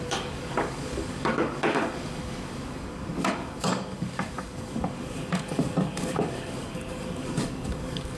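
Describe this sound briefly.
A screwdriver clicking, knocking and scraping against the metal heating plate of a 3D sublimation vacuum machine while the last screw is worked out from under the logo. The clicks come irregularly, some of them sharp.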